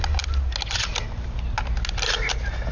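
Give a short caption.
Pump-action shotgun worked one-handed: a quick run of clacks and clicks from the slide and action.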